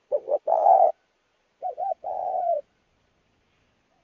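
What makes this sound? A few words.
dove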